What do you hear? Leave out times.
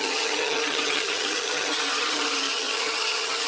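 Mud truck's engine held at high revs as it charges through a mud pit, a loud, steady high-pitched drone.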